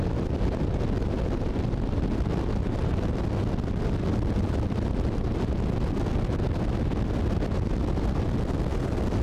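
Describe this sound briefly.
Yamaha Exciter jet boat running at speed: a loud, steady rush of engine, spray and wind buffeting the microphone.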